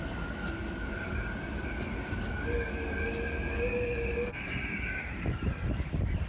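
Storm wind whistling and howling in several steady, wavering tones over a low rumble. From about five seconds in, gusts buffet the microphone in growing, uneven blasts.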